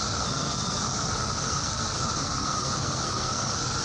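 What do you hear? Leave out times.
Steady chorus of 17-year periodical cicadas (Magicicada, Brood XIII), a continuous droning buzz that holds level without a break.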